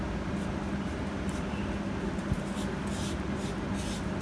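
Fingers rubbing coloured sand into wet fevicol (white glue) on a sheet of paper: a few soft, scratchy rubbing strokes in the second half, with one small tap, over a steady low hum.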